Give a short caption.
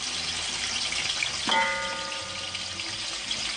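Beef bones sizzling in hot oil in an aluminium pot as more pieces are dropped in, with a few short knocks as they land.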